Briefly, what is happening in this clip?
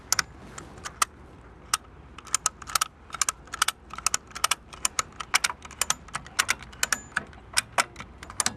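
Erickson retractable ratchet strap being ratcheted down by hand: sharp metallic clicks from the ratchet come in quick runs with short pauses between strokes of the handle as the strap is tightened over the load.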